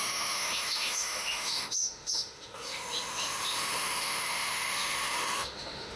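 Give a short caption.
Barn owl owlets hissing.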